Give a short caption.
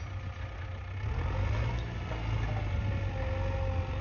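JCB 3DX Xpert backhoe loader's diesel engine running, its level rising and falling as the machine works, with scattered sharp knocks.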